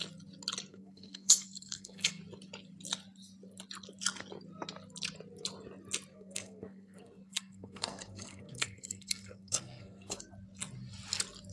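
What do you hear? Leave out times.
Close-miked chewing and mouth sounds of eating rice, dal and fish curry: wet smacks and clicks with the odd louder crunch, over a steady low hum.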